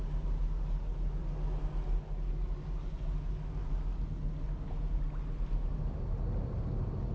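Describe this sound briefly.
Pershing GTX 116's MAN V12 diesel engines driving its Kongsberg Kamewa water jets, a steady low rumble as the jets push the yacht round on the spot.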